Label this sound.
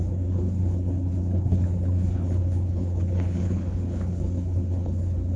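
motor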